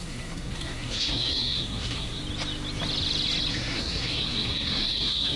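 High, fast trilling chirps in several bursts of about a second each, over a faint steady low hum.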